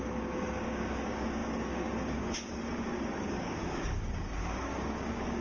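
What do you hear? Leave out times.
Crane Carrier garbage truck with a Heil PowerTrak rear-load packer, its diesel engine running steadily as the packer's hydraulics work after a cart dump.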